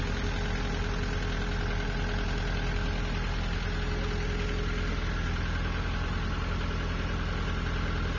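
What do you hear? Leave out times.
Compact tractor's engine idling steadily.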